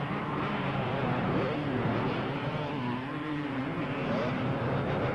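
Several two-stroke motocross bikes revving hard, their engine pitches rising and falling and overlapping as riders race toward and over a jump.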